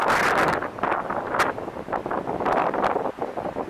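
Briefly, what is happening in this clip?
Wind buffeting the camera's microphone in uneven gusts, with scattered clicks.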